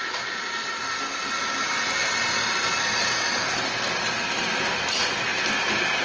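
H0-scale Trix Express model trains running: a steady whirr of small electric locomotive motors and wheels rolling on the track, growing louder as a train passes close, with a single sharp click about four and a half seconds in.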